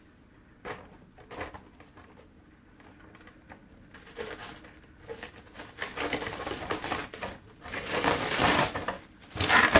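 Packaging being handled, crinkling and rustling. A few light clicks come first, then the handling grows louder, loudest in two bursts near the end.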